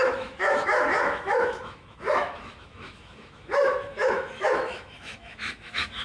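Rottweiler giving short yelping, whining calls in clusters: several in the first two seconds, a pause, then another run about four seconds in.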